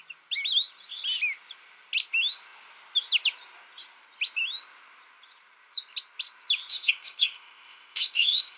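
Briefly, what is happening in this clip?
American goldfinch twittering.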